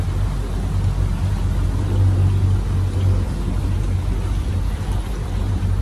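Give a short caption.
Pontoon tour boat's motor running steadily under way: a steady low hum, with water washing along the hull and in the wake.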